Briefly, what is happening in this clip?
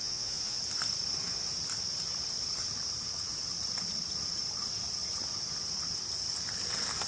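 Steady, high-pitched drone of insects calling in summer woods.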